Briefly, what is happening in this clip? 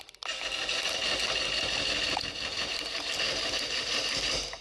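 A gouge cutting into a spinning silver maple bowl blank on a wood lathe, a continuous loud scraping, shearing sound as shavings are thrown off. It runs in long passes with brief breaks as the tool lifts off.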